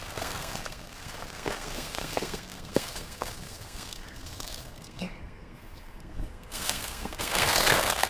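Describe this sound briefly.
Plastic bags and cellophane flower wrappers rustling and crinkling as hands dig through a dumpster.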